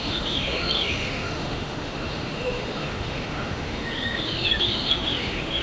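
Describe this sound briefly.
Morning birdsong.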